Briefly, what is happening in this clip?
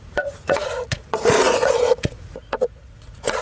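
Large kitchen knife chopping tomatoes on a wooden cutting board.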